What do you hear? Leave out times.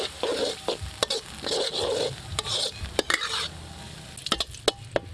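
Metal spatula scraping and knocking against a steel wok while stirring small pieces frying in hot oil, with a light sizzle. Sharp clicks where the spatula strikes the wok.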